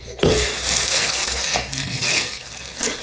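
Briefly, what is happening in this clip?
Two sharp knocks of plastic food containers handled on a desk.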